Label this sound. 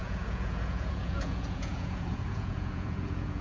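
truck engine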